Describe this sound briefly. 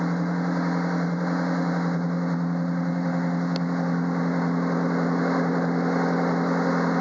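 Ferrari 458 Challenge's 4.5-litre V8 idling steadily, heard from inside the stripped race cockpit.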